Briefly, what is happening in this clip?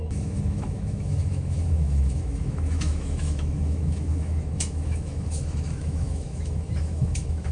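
Irish Rail Class 22000 diesel multiple unit heard from inside the carriage, its diesel engine running with a steady low hum as the train pulls away from a station, with a few faint clicks.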